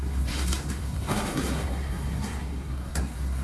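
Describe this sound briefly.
Semi-automatic carton strapping machine running with a steady low hum while a cardboard box is turned and slid across its steel table top.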